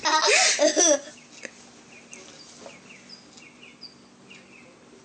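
A person's loud voice cries out for about a second. Then come faint, short, repeated chirps like small birds, some gliding down, over a low steady hum, heard through a TV's speakers.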